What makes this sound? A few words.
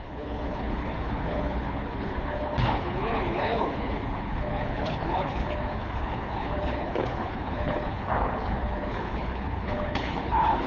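pad strikes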